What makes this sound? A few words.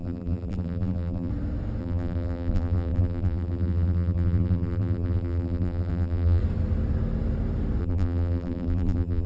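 school bus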